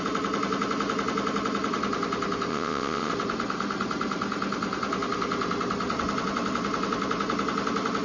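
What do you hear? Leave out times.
Ricoma MT-2002-8S multi-needle embroidery machine stitching at speed: a steady, fast, even needle rhythm as it sews a satin-stitch letter in orange thread into terry towelling.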